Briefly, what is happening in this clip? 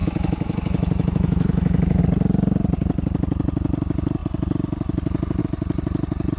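Suzuki RM-Z250's single-cylinder four-stroke engine, with a Pro Circuit exhaust, idling steadily while warming up.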